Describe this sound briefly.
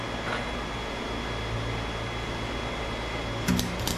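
MIG welder arc crackling on the steel of an exhaust pipe.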